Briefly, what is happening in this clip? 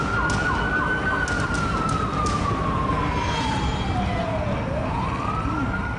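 Emergency vehicle sirens.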